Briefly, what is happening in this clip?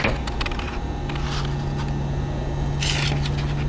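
Sheets of brown paper handled on a wooden workbench: short, scattered rustles and slides of paper.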